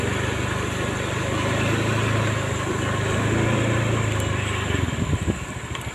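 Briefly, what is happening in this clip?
Small motorcycle engine running as it rides over a rough, muddy dirt road.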